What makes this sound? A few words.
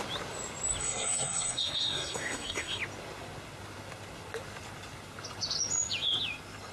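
bird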